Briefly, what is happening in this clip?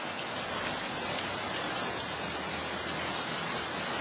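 Steady heavy rain falling on the street, a dense, even hiss of rain on hard surfaces.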